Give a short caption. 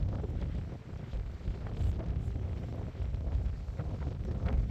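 Strong wind buffeting the microphone.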